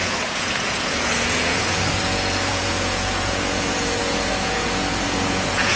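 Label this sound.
fountain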